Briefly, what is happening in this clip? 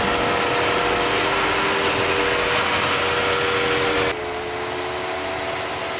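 Jeep JL Wrangler Rubicon running steadily as it crawls over a rock obstacle, a constant engine and drivetrain drone under a hiss, with a couple of light knocks.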